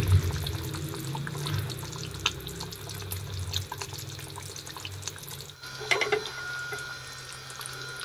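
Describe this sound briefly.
Thick curry gravy squelching and dripping as a steel ladle stirs and lifts mutton pieces in a pan.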